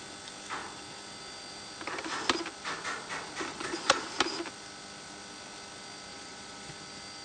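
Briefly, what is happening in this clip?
Vintage Philips battery charger running under load with a faint steady hum.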